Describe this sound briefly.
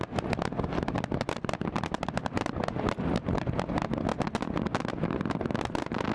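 Large fireworks display: a rapid, dense barrage of bangs and crackles from aerial shells and fountains, over a continuous low rumble.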